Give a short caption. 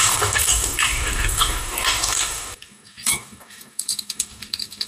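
Slurping and chewing of spicy ramen noodles with bean sprouts, with utensils clinking against the bowl.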